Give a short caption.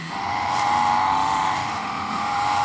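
Backpack brush cutter engine running at high revs as its blade cuts grass.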